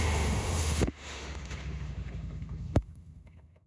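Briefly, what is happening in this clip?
Can-Am Outlander 850 ATV's V-twin engine revving as the quad drives through a creek, its rising engine note mixed with heavy splashing.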